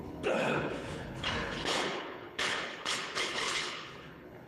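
A 165-pound barbell with rubber bumper plates dropped onto the gym floor after a clean and jerk, hitting hard and bouncing several times with the plates rattling. The loudest hit comes about two seconds in, and the smaller bounces die away.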